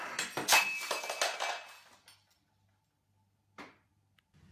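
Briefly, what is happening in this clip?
A ceramic bowl crashing to a hard floor and breaking.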